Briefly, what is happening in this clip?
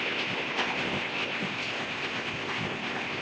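Heavy rain falling on a flooded paved road, a steady dense hiss of drops splashing into standing water.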